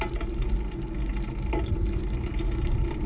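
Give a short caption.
A beach cruiser bicycle rolling along an asphalt street, with steady wind rumble on the action camera's microphone and tyre noise throughout. Occasional short clicks and rattles come from the bike over bumps.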